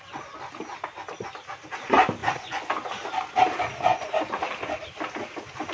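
Sow breathing heavily with irregular grunts, a louder one about one and a half seconds in and a few short higher-pitched calls later, as she struggles to push during a difficult farrowing.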